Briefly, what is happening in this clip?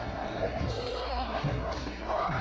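Basketball dribbled on a hardwood gym floor, with repeated bouncing thumps, under voices of players and spectators calling out in an echoing gymnasium.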